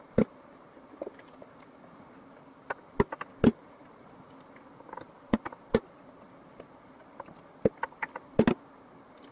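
Irregular sharp taps and knocks of a long, thin wooden rolling pin wrapped in layers of baklava dough as it is rolled and pressed against a wooden table, about a dozen over the span, the loudest near the middle and near the end, over a faint steady hiss.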